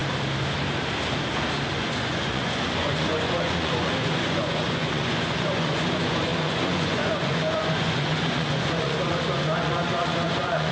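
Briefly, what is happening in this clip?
Air bike's fan whirring loudly under an all-out sprint.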